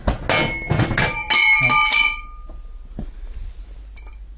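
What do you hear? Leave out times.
Welded steel angle iron clanking and ringing as it is turned over.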